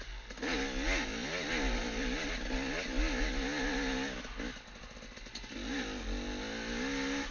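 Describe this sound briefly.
KTM dirt bike engine revving up and dropping back again and again as the rider works the throttle along a tight woods trail, with a steady low rumble of wind underneath.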